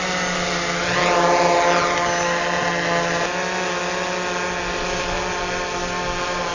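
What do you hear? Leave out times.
DJI Mavic quadcopter hovering close by, its four propellers making a steady whine of many tones at once. The whine swells and rises in pitch.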